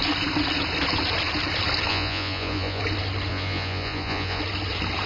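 Water running steadily through a tabletop scale model of a dam: a valve keeps filling the reservoir box while a stream pours out of a small copper outlet pipe. A low steady hum sits underneath.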